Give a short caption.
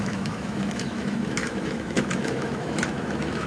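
OO gauge model goods train running past: wagon wheels clicking irregularly over the rail joints above a steady low hum.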